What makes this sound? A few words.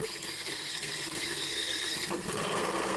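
model engine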